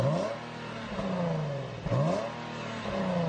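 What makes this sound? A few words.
car engine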